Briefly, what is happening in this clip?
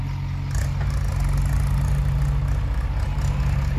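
Diesel engine of earthmoving machinery running steadily with an even, low chugging pulse.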